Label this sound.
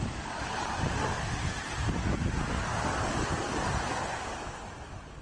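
lake waves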